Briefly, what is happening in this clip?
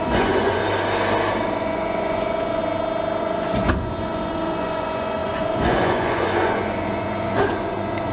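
Amada Promecam CNC pressbrake running through its backgauge cycle.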